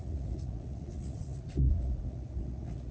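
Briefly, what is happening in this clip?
Steady low background rumble.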